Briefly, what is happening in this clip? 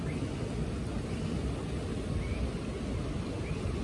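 A steady low rushing rumble.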